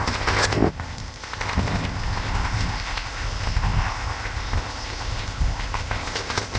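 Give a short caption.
Wind buffeting the microphone of a mountain biker's camera on a fast descent, a steady low rumble broken by scattered knocks and rattles of the bike over rough trail.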